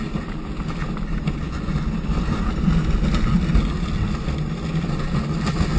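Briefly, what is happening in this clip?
Gravity luge cart rolling downhill on an asphalt track: a steady low rumble of wheels on the road surface, with a few light knocks as it runs over bumps.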